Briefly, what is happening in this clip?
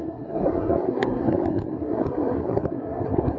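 Steady rushing of a bicycle ride on a rain-soaked road: wet tyre spray and wind on the microphone.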